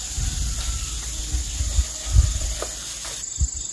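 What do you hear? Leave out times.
Steady high-pitched insect drone from the forest.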